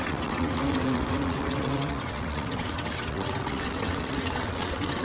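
Steady hiss of water being poured or sprayed while plants are watered, with a faint wavering buzz of bumblebees working lavender flowers.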